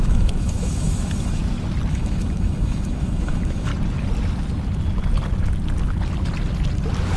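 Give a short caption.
Water washing along the hull of a kayak under way on its trolling motor: a steady low rush.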